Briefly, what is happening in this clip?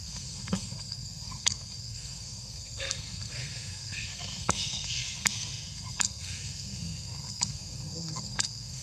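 Steady high-pitched drone of forest insects, in two even bands that never let up, over a low background rumble.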